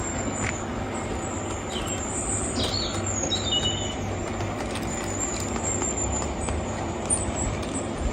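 LGB garden-scale model diesel locomotive running along the track with a steady low hum and wheel noise as it pulls its log wagons, while birds chirp a few times about one and a half to three and a half seconds in.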